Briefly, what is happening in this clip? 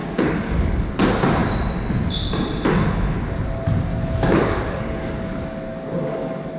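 Squash rally.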